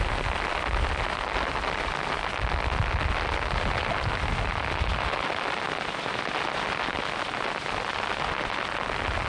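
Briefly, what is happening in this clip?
Steady rain pattering, with low rumbles on the microphone swelling up a few times.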